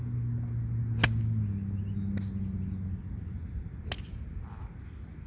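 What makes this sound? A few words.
golf club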